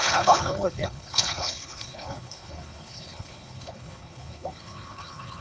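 Voices briefly at the start, then faint water sloshing and light splashing as people wade in shallow lake water, handling a cast net, with a couple of short splashes about a second in.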